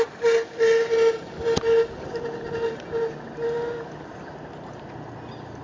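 A vehicle horn tooting in a quick series of short beeps of uneven length, about two a second, stopping about four seconds in, over a low steady engine hum.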